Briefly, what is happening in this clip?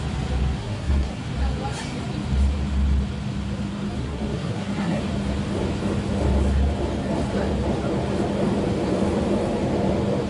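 Running noise inside a moving RER A commuter train: a steady low rumble with a constant hum and irregular low thuds, under a murmur of passenger voices.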